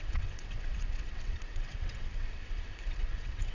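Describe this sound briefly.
Bicycle ridden over a snowy road.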